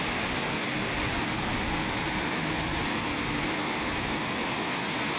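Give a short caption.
Steady city street traffic noise, a continuous hiss of passing vehicles.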